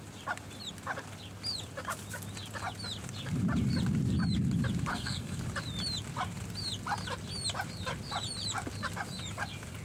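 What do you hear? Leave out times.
Chickens on the move: many short, high chirps from the chicks and clucking from the hens, going on throughout.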